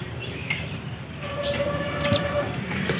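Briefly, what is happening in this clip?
Mostly quiet.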